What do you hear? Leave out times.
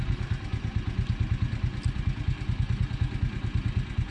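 Motorcycle engine idling steadily, an even, rapid beat at an unchanging level.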